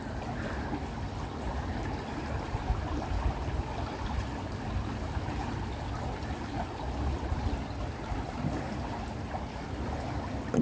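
Small stream flowing and trickling, a faint steady rush of water. A single short click near the end.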